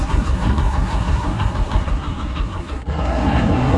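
Fishing boat's diesel engine running steadily with a low rumble and a rapid ticking over it. The sound changes abruptly about three seconds in.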